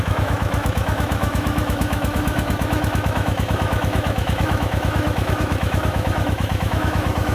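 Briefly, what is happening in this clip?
Công nông farm truck's single-cylinder diesel engine chugging steadily while hauling a load of sand: a loud, rapid, even run of firing pulses.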